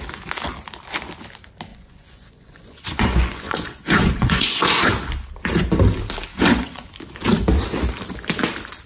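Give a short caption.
Hands stretching, squeezing and pressing a large lump of glossy slime, making wet squishing and crackling sounds as the air pockets burst. It comes in three spells with short pauses between them.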